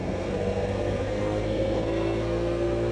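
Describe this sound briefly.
Honda Click scooter's engine running on the road, its pitch rising and falling as the rider speeds up and slows down, over a steady rush of road noise.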